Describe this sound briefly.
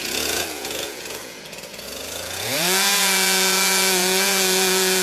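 Stihl chainsaw running.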